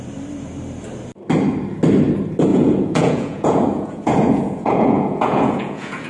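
A run of regular knocks, about two a second, each with a short ringing tail, stopping about six seconds in.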